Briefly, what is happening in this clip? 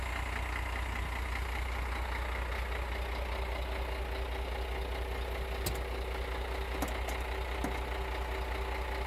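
Scania 124L 400 truck's straight-six diesel engine idling steadily with a deep, even drone.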